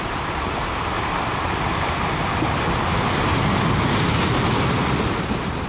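A soft, even rushing noise that swells to a peak about four seconds in and then fades.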